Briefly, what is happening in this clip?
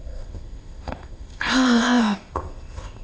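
Eating at a table.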